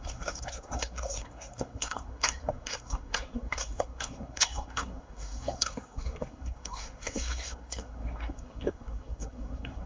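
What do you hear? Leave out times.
A person chewing and biting a mouthful of rice with stir-fried soybeans: a dense run of quick, crisp clicks and crunches, with wooden chopsticks scraping and tapping a ceramic bowl as the food is pushed into the mouth.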